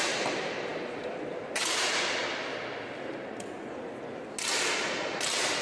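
10 m air pistols firing single shots: about six sharp cracks at irregular intervals, one of them faint, each trailing off in the echo of the hall.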